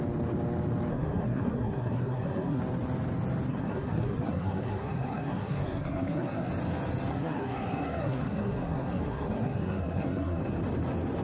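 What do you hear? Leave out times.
Motorcycle engine running steadily at road speed under heavy wind noise on the microphone.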